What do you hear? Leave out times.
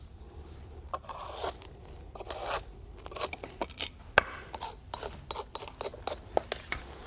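A hand-held marker scraping over the surface of clay pavers as it traces around a plywood template and draws crosses.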